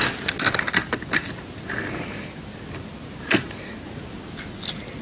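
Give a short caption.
Lego minifigures and plastic pieces being handled and clicked onto a Lego train: scattered sharp plastic clicks and taps at irregular intervals.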